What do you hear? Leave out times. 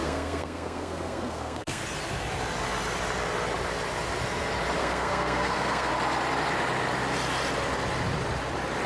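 Street traffic noise from passing road vehicles.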